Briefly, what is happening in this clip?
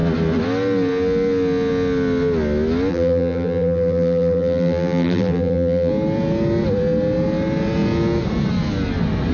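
Yamaha YZF-R1 superbike's inline-four engine heard from onboard. It pulls away from a standstill in first gear, with the revs climbing and dropping sharply at each quick upshift.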